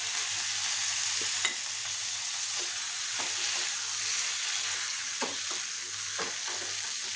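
Okra and gram-flour masala sizzling hard in a hot black kadai, just sprinkled with water, while a wooden spatula stirs it, with irregular scrapes and knocks against the pan.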